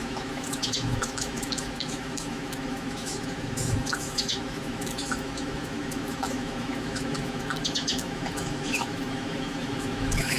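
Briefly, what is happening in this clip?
Eurasian tree sparrows pecking seed from plastic cups: many quick, light, irregular clicks and taps of beaks and feet on the plastic.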